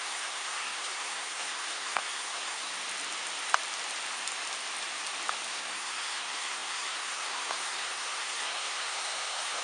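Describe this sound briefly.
Thunderstorm rain falling steadily on a paved driveway, an even hiss.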